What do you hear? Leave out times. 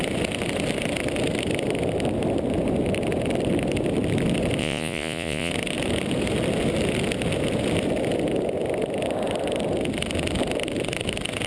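Wind rushing over a GoPro's microphone during a parachute canopy descent.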